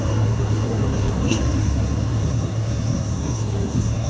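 Steady low rumble of outdoor background noise, with a faint high steady tone and a few faint short chirps.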